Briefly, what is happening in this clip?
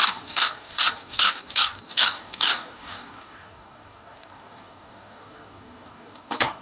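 Stainless steel pepper grinder twisted back and forth, grinding black pepper.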